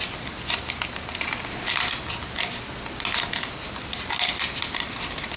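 Light, irregular clicks and ticks of plastic and wire being handled: insulated wires being pressed into the push-in connector on the back of an LED driver. The sound cuts out to silence for about half a second near the end.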